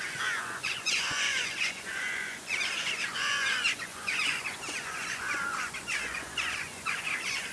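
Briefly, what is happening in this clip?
A large flock of Eurasian jackdaws calling overhead: many short, overlapping calls, denser in some moments and thinner in others.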